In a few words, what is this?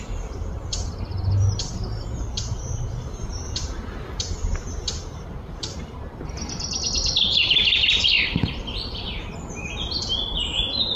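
bird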